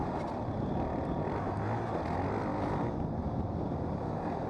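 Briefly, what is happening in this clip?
Dirt bike engine running under way, its pitch rising and falling with the throttle, heard loud and steady throughout.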